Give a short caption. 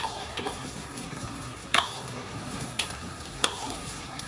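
Pumpkin slices bubbling in hot oil in an iron wok over a gas wok burner: a steady sizzling rush.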